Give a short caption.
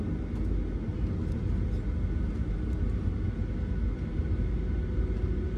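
Cabin noise of a Boeing 737-800 taxiing, heard from a window seat over the wing: a steady low rumble from its CFM56 engines at taxi power and the rolling gear, with a faint steady whine above it.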